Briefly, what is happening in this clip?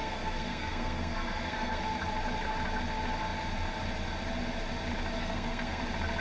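A John Deere 750K LGP crawler dozer's diesel engine and drivetrain running steadily under load as the dozer pushes dirt with its blade.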